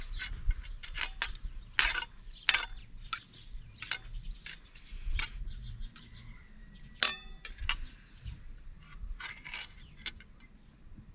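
A metal fork clinking and scraping against a stainless-steel bowl as a chicken drumstick is turned in beaten egg. The light clinks come irregularly, with one ringing strike about seven seconds in.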